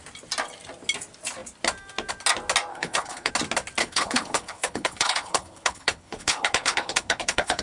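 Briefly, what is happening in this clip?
A drum being tuned.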